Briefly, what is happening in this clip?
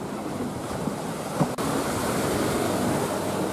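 Sea surf washing against the shore, with wind buffeting the microphone.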